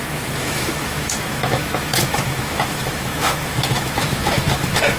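Light, irregular clicks and taps of small metal laptop screws and a precision screwdriver being picked up and handled on a work surface, in faint room hum, as the screws are readied for refitting into the base.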